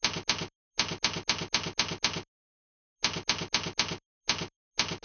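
Keyboard typing: separate sharp keystroke clicks in quick runs of about four a second, with a pause of nearly a second midway and nothing heard between the clicks.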